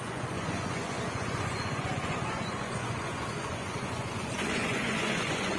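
Heavy truck and bus engines idling in a stalled traffic jam, a steady low rumble. About four and a half seconds in it suddenly grows louder.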